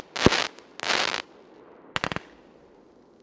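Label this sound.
fireworks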